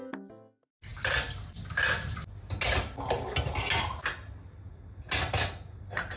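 Dishes and cutlery clattering as they are handled: a run of sharp clinks and knocks, about one a second.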